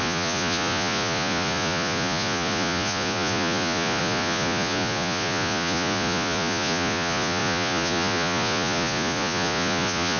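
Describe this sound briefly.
Steady rain falling on a wet concrete driveway and puddles, a constant hiss with many small drop ticks scattered through it.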